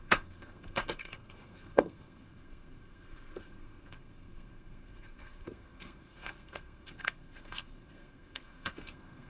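Scattered light clicks and taps of a screwdriver and gloved hands on the plastic underside of a laptop as its Phillips screws are loosened. The sharpest clicks come about half a second and one and a half seconds in, with fainter ticks after.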